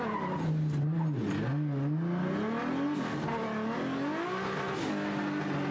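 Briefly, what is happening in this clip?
Drift car being driven hard, heard from inside the cabin: the engine revs up and drops back again and again as it is worked through the slides, with tyres squealing and skidding.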